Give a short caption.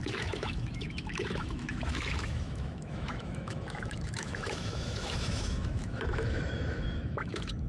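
Close handling noise: rustling of a jacket and dry grass with scattered light clicks and taps as fishing gear is handled.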